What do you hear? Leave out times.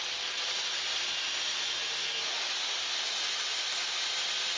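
Electric angle grinder running steadily under load, its disc grinding through metal as it cuts the fuel solenoid off a Nikki carburetor. A steady motor whine sits under a loud, even grinding hiss.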